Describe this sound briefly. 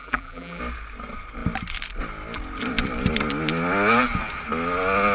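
Off-road motorcycle engine heard from on the bike.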